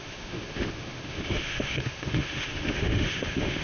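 Wind buffeting the microphone, with irregular small knocks and splashes of water against a jet ski's hull. Quiet at first, then busier and louder over the last two seconds.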